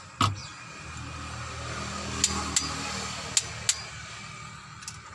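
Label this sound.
torque wrench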